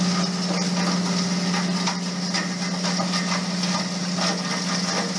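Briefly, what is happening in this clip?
Hammer mill running with a steady hum and a continuous dense rattle as scrap circuit boards fed into it are crushed, the wet shaker table working alongside.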